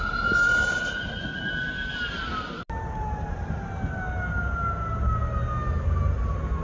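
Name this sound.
police siren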